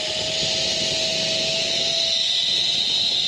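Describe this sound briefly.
Zipline trolley pulleys running along a steel cable at speed.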